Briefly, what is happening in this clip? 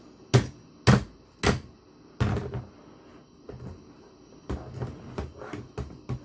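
Plastic action figures knocked together.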